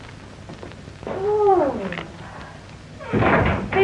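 A woman's drawn-out wordless vocal sound, its pitch rising a little and then sliding down, about a second in. Near the end come a breathy outburst and another short voiced sound.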